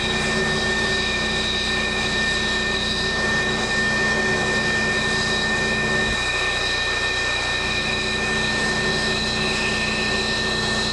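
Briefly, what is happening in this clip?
F-15 fighter jet engines running on the ground with a steady high whine.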